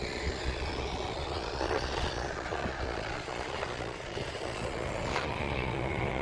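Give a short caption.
Road traffic.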